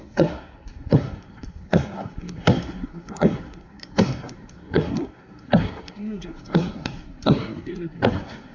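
Steady chopping: about a dozen evenly spaced strokes, one every three quarters of a second.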